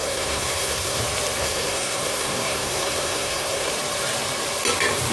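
Mutton and onions sizzling steadily in hot oil in an open pressure cooker, with a sharp click about four and a half seconds in.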